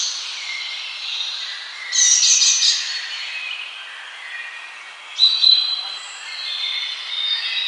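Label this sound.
birds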